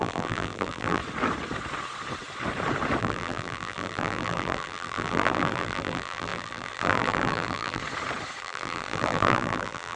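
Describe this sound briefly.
Wodeyar Express passenger coach running at speed, a continuous rumbling roar of wheels on the track, with wind buffeting the microphone at the open door.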